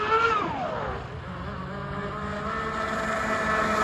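Large RC racing catamaran's electric brushless motors whining under power. The whine rises, drops steeply about half a second in, then climbs back and holds high, over a hiss.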